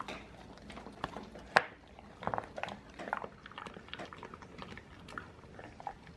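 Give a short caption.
A dog chewing an alligator chew treat close to the microphone: irregular crunches and clicks of teeth on the hard chew.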